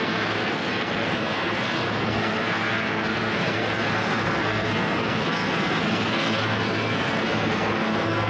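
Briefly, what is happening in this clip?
Helicopter in flight: a steady drone of engine and rotor with a low hum beneath, growing gradually louder as it comes in to land on a platform's helideck.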